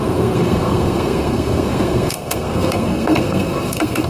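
A GM windshield wiper motor runs with a steady hum. About two seconds in, the washer pump mounted on it starts clicking in quick, irregular ticks as its cam-driven mechanism works: the freshly repaired pump is working.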